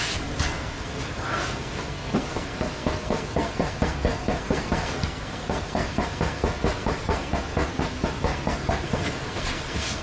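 Faber-Castell Polychromos coloured pencil scratching across paper in quick short strokes, about four a second, laid down lightly to blend and soften the shading. The strokes stop shortly before the end.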